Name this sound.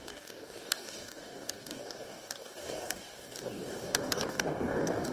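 snowboard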